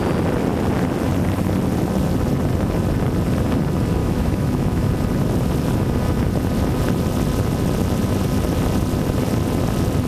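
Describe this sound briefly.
DJI Phantom 2 quadcopter's motors and propellers running in flight, heard from the camera on the drone. Steady whining tones of several pitches sit over a constant rush of noise.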